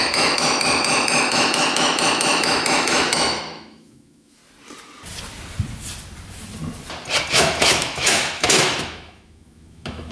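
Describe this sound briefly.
Workshop tool noise.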